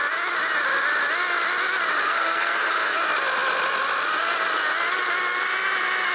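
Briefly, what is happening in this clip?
ES Industry LCHS1454 54V cordless electric chainsaw, with a 14-inch bar and Oregon chain, cutting through a 20 cm log.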